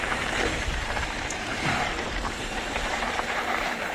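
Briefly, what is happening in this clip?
Wind buffeting the microphone over a continuous rushing, rumbling noise, like tyres rolling over a rough dirt trail.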